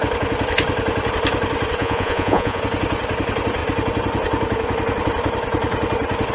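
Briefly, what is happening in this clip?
An engine idles steadily in the background.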